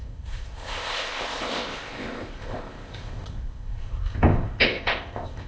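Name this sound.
vacuum cleaner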